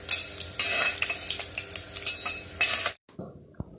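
A spatula stirring and scraping in an earthenware pot while dried red chillies and curry leaves sizzle in hot oil, with a run of short scrapes and clinks. The sound cuts off abruptly about three seconds in.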